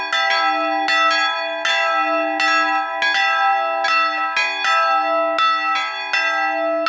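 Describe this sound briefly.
Two bronze church bells cast in 1913 by Schilling & Söhne of Apolda, tuned to e'' and g-sharp'', swinging and ringing together.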